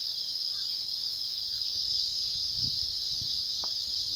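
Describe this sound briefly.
Steady, high-pitched insect chorus throughout.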